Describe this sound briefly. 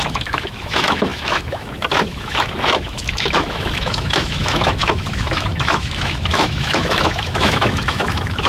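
Water splashing and slapping against the hull of a wooden cedar-strip canoe beating into the wind through choppy water.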